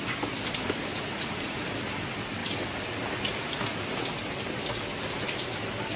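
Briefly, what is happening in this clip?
Heavy rain falling steadily on a paved courtyard, with many sharp drops and drips spattering close by.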